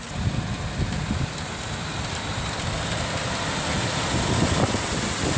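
John Deere 6215R tractor running steadily while pulling a tined cultivator through the soil, getting gradually louder as it draws close.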